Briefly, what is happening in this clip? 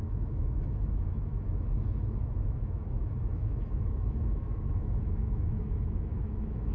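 Steady low rumble of a car driving on the road, the engine and tyre noise heard from inside the cabin.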